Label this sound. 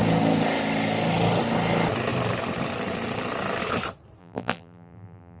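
cordless drill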